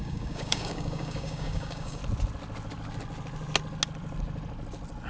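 A boat's outboard motor running steadily at trolling speed, with a few sharp clicks or knocks from handling in the boat, one about a second in and two close together near four seconds.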